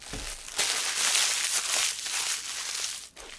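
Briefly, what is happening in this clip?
Plastic trading-card pack wrapper crinkling and tearing as it is ripped open and crumpled.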